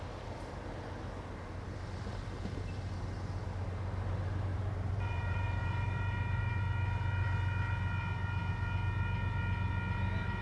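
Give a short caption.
Diesel-electric locomotive approaching, its low engine drone growing louder.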